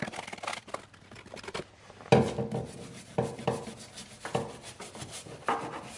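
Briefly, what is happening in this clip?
Caked dirt and grime being scooped and scrubbed out of a stripped Saab 900 engine bay, heard as irregular scraping and rubbing strokes on the metal.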